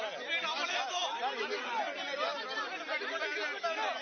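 A crowd of men talking loudly over one another at close range, a dense tangle of voices with no single speaker standing out.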